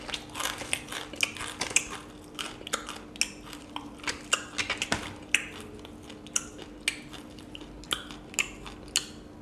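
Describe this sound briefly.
Jolo chip, a thin Carolina Reaper chip, being bitten and chewed close to the microphone: a long run of sharp, crisp crunches.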